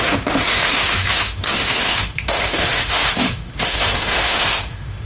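Tissue paper rustling and crinkling as hands unfold it in a shoe box, in a run of irregular bursts that dies down about four and a half seconds in.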